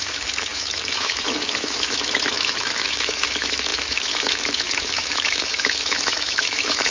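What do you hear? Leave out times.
Pieces of eel deep-frying in hot oil in a wok.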